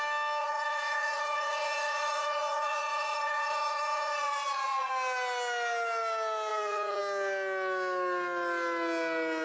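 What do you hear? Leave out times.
Sentry 40V2T rotating dual-tone outdoor warning siren sounding the alert tone of a test, its two ports giving a chord.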